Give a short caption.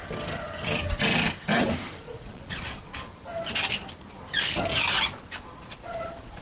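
A litter of puppies play-fighting, with short growls and yaps.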